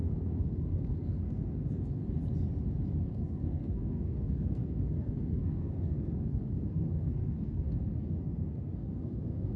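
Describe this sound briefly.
Airbus A321 cabin noise in flight: a steady low rumble of engines and rushing air heard from a seat over the wing.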